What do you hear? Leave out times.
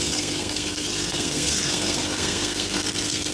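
Sliced raw onions and whole spices sizzling in hot oil in a pressure cooker, a steady crackling hiss as they are stirred with a silicone spatula.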